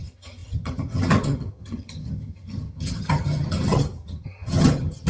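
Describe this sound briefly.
Metal motor-mounting plate of a bathroom exhaust fan knocking and scraping against the ceiling housing as it is slid into its groove and plugged in.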